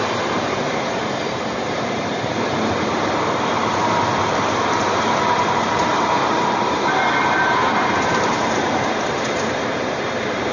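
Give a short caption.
Steady machinery running noise in a factory hall that builds metal-sheet roll forming machines, with a few brief sharper sounds on top.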